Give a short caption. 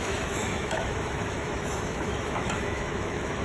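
Melted butter sizzling in a steel pot over a steady rushing background noise, with about five sharp clinks of a spoon and flour bowl against the pot as flour is stirred in to make a roux.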